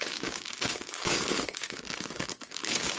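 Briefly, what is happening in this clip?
Small clear plastic bags of diamond-painting drills crinkling and rustling in the hands, in irregular crackling bursts.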